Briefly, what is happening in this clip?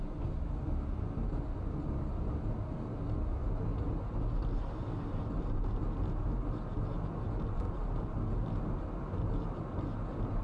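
Inside a car: quiet cabin with a few scattered clicks while the car sits slowed or stopped.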